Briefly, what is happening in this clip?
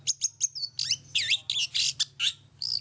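Long-tailed shrike (cendet) singing: fast runs of short, sharp, high chattering notes, broken by brief pauses.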